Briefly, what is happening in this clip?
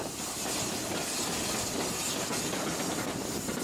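Heard from the footplate of a moving steam locomotive, most likely 34028, a rebuilt Bulleid West Country pacific: the wheels clatter over rail joints and the running gear clanks in a steady stream of clicks, with a hiss of steam.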